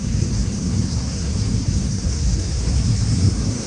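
Low, gusty rumble of wind buffeting the microphone inside a moving ropeway cabin, dropping away sharply just before the end.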